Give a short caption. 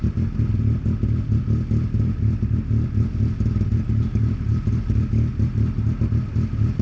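An engine idling steadily: a low, even rumble that does not change.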